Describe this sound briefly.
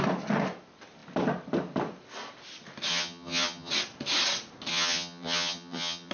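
A damp cloth rag rubbing hard over a woven rush chair seat and its wooden frame, wiping off dust and suspected mildew with a vinegar-and-water solution.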